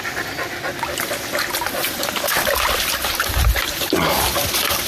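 Footsteps pushing through leafy forest undergrowth: scattered crackles and rustles of leaves and twigs, with a couple of low thumps in the middle.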